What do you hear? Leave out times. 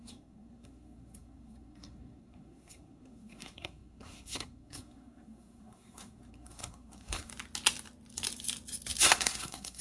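A Pokémon 151 booster pack's foil wrapper being torn open by hand.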